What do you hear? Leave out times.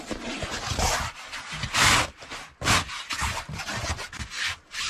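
Fabric and gear rustling and scraping as things are handled.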